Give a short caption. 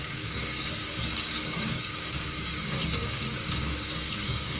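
Tap water running steadily into a sink, with a few faint clicks.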